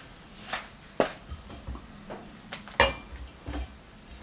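Half a dozen short clinks and knocks of a spoon and ceramic bowl against a stainless steel mixer-grinder jar as grated coconut is tipped and scraped into it, the loudest about three seconds in.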